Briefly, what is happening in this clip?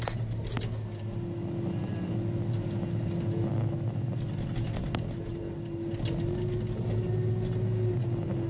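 Timbco feller-buncher's diesel engine running steadily under load, with a higher hydraulic whine that comes and goes as the head grabs and swings logs. A few sharp knocks of wood and steel break through.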